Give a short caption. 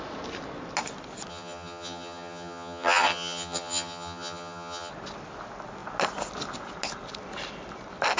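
Scattered plastic clicks and scrapes from gloved hands handling a small plastic mixing cup and lid for gelcoat.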